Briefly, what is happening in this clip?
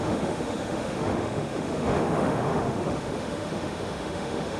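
Wind rushing over a helmet-mounted microphone on a moving motorcycle, a steady noisy roar with the bike's running and tyre noise underneath, swelling louder several times.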